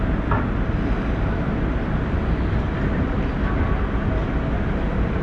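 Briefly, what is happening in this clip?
Steady low rumble with a faint constant hum from vehicles standing at a tram stop, a Bombardier GLT guided tram waiting at the platform with its equipment running; a couple of faint clicks.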